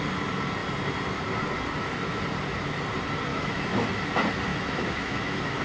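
Onboard running noise of a JR West 223 series 2000-subseries electric train (Toshiba IGBT inverter) at speed: a steady rumble of wheels on rail with a couple of steady tones. A brief sound sweeps up and down in pitch about four seconds in.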